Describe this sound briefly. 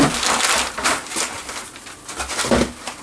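Foam packing end caps being pulled off a subwoofer and set aside, with the plastic bag around it rustling and crinkling. Irregular handling knocks come through.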